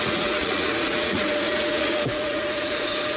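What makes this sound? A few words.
shop vacuum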